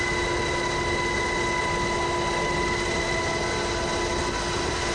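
UH-60 Black Hawk helicopter in flight, heard from inside its cabin with the door open: a steady loud roar of engines, rotor and rushing air, with a constant high whine over it.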